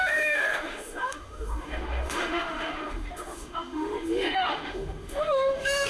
Quartier du Biéreau, Ottignies-Louvain-la-Neuve, Belgique - Children course
On the "place des sciences", a professor is giving a course about hens and roosters to very young children. The area is very noisy due to works.